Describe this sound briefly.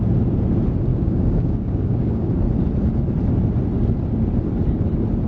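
Airbus A350-900's Rolls-Royce Trent XWB engines at takeoff power, heard inside the cabin as a steady low rumble with runway noise during the takeoff roll.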